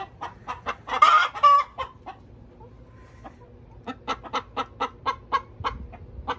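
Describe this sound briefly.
Hens cackling.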